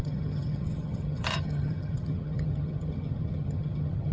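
Steady low background hum with one short, sharp click about one and a half seconds in, as a small plastic squeeze bottle of Stickles glitter glue is handled and squeezed.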